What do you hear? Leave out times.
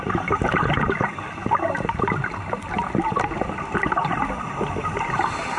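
Heard underwater: a scuba diver's regulator breathing and exhaled bubbles gurgling and rushing, with a couple of brief lulls.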